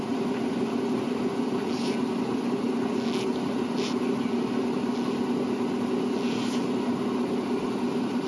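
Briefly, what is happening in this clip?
A steady mechanical hum from an unseen motor or engine running nearby, holding one pitch throughout, with scattered soft low thumps and a few light clicks of handling.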